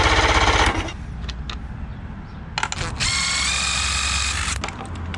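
Electric starter cranking a two-cylinder 55 hp outboard engine for about a second in rapid, even pulses, then stopping. After a pause, a power tool spins a socket extension for about a second and a half, its whine stepping up in pitch partway.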